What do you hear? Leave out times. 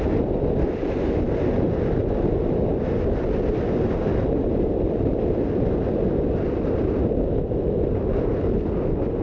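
Steady wind rushing over the action camera's microphone on a moving 1986 Yamaha Maxim X motorcycle, with the bike's running noise underneath.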